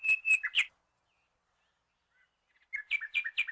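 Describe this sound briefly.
A bird calling.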